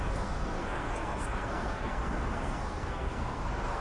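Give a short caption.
City street ambience.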